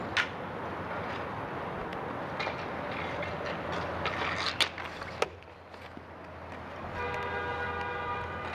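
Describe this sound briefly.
Roller hockey play around the net: sharp clacks of sticks and puck.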